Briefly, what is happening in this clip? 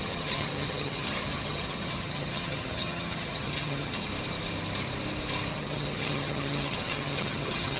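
Packaging-line machinery running with a steady mechanical din.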